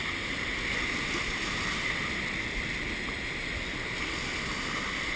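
Ocean surf washing over and around a flat rock ledge: a steady rush of foaming water, even throughout with no separate crash standing out.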